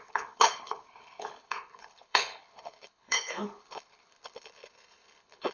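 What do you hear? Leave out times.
Kitchen utensils clinking and tapping against dishes.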